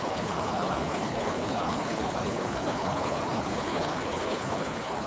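Whitewater of the Elbow River rushing and splashing over rocks in rapids: a steady, even rush of water.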